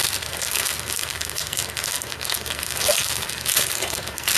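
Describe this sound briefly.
Crinkle material inside a baby's soft cloth book crackling irregularly as the book is grabbed and shaken.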